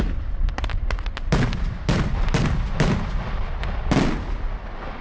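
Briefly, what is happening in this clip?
Italian cylindrical fireworks shells being fired from mortars and bursting overhead: a rapid series of sharp booming reports with smaller pops between.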